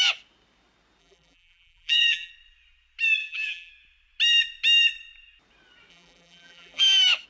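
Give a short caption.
Blue jay calling.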